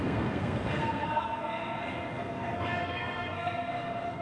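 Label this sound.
curling stone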